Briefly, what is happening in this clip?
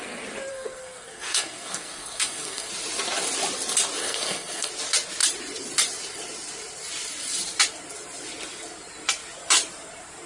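Irregular sharp clicks and knocks, about fifteen spread unevenly, over a low background.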